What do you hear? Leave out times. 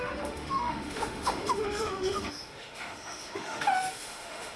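Puppies in wire crates barking, yipping and whimpering, with many short calls overlapping one another.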